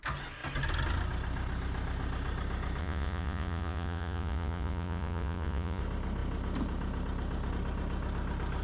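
UHI compact tractor's diesel engine starting: it cranks briefly, catches about half a second in, then settles into a steady idle.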